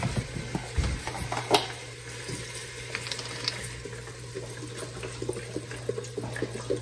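Chicken broth being poured from a container into a pot of roux, vegetables and meat: a faint, steady trickling splash, with a few light knocks near the start, and a low steady hum underneath.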